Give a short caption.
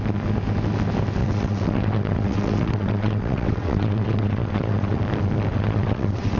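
DJI Phantom 2 quadcopter's electric motors and propellers humming steadily, heard from its onboard GoPro, with wind noise on the microphone. The motor pitch wavers a little as the drone climbs and holds position.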